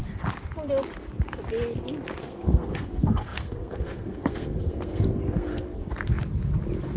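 Wind rumbling unevenly on the microphone, with a few soft footsteps on bare rock and faint voices in the background.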